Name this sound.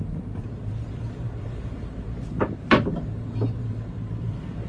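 boat engine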